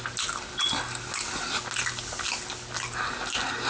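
A person chewing food close to the microphone: irregular sharp mouth clicks, about three a second, over a faint low hum.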